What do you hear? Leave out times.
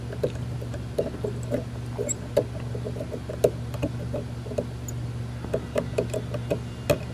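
Black plastic spudger scraping and picking at the small metal contacts on an Olympia InfoGlobe's base, a string of faint, irregular scratches and little clicks, done to clean a dirty, poorly making contact. A low steady hum runs underneath.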